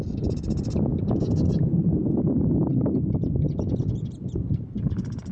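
Marsh birds in the reeds giving high calls in three short bursts, the last near the end. Underneath are crunching footsteps and low wind rumble on the microphone.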